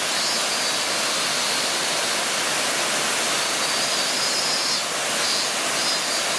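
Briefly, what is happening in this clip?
Nunobiki Falls waterfall: a steady, unbroken rush of falling water. A faint high-pitched pulsing chirp comes and goes over it.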